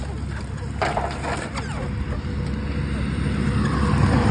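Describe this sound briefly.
A road vehicle passing close by.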